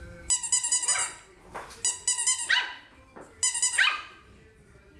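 Yorkshire terrier puppy yapping in three quick bursts of high-pitched barks, each burst ending in a sharp falling yip.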